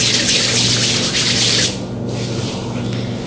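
Palms rubbing together with beard balm between them: a soft swishing hiss that stops abruptly about one and a half seconds in, leaving only a faint rustle as the hands move to the beard.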